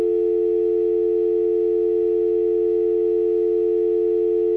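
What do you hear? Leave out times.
Landline telephone dial tone: a steady two-note tone.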